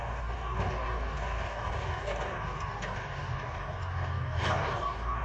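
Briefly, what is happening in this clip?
Bucyrus dragline's engine and winches running steadily as the loaded drag bucket is hoisted.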